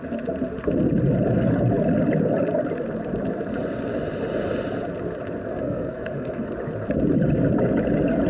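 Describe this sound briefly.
Scuba diver breathing through a regulator, heard underwater.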